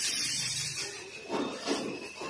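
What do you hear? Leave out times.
High-pressure water jet from a pressure-washer lance spraying a motorcycle: a steady hissing spray that swells and fades as the jet moves over the bike and the wet floor.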